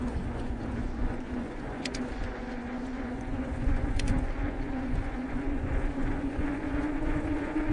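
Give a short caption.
Fat-bike tyres humming on a snowy road: one steady droning tone whose pitch rises slowly as the bike gathers speed, over a low rumble of wind on the microphone.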